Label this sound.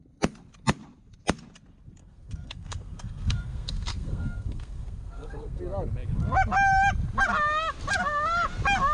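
goose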